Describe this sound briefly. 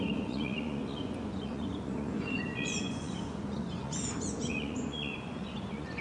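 Outdoor ambience: birds chirping in short, repeated calls throughout, over a steady low background noise.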